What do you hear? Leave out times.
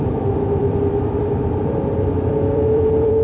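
SNCF Z 20500-series (Z2N) double-deck electric multiple unit standing at the station, a steady electrical hum and rumble with a whine that slowly rises in pitch.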